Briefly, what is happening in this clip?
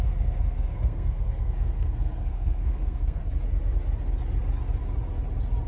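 1960 Ford F-600 grain truck's engine running steadily, a low rumble heard from inside the open cab.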